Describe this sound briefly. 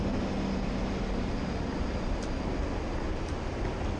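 Steady rush of a shallow mountain stream running over rocks.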